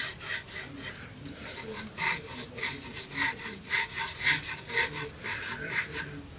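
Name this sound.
pencil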